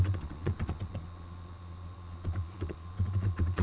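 Typing on a computer keyboard: faint, irregular key clicks, with a brief lull midway, over a steady low hum.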